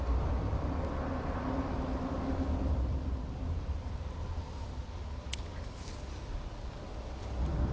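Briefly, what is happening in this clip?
Road traffic crossing an elevated highway bridge, heard from beneath the deck: a steady low rumble with the drone of passing vehicles, and a few sharp clicks.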